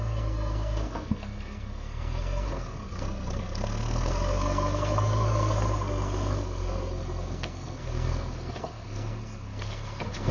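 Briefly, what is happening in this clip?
JCB 3DX backhoe loader's diesel engine running and revving up and down in steps as the machine drives and works its front loader.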